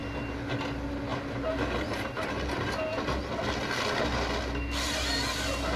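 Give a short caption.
A Hitachi ZX138MF-5G forestry excavator runs steadily under hydraulic load while its Kesla 25RH harvester head feeds and processes eucalyptus stems. Repeated clacks and knocks come from the head.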